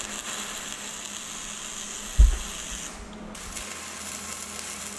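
Stick-welding arc sizzling and hissing as a bead is laid on the steel holder. The sizzle drops out briefly just after three seconds in and then goes on more softly; a single dull thump sounds about two and a half seconds in.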